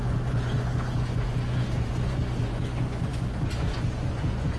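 Belt-driven cotton gin running: flat belts turning spoked pulleys on a line shaft, with a loud, steady, rhythmic low drone of the driving machinery.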